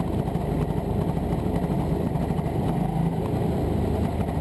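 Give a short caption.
Go-kart engines running close by: a steady drone while the karts idle and creep in the pit lane.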